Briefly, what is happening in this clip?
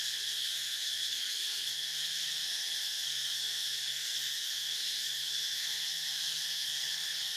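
Steady insect chorus: a continuous high-pitched shrill buzz that never lets up.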